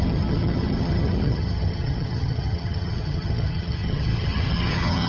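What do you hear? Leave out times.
Steady low rumble with a faint hum in a car's cabin, as from the car's engine or its running.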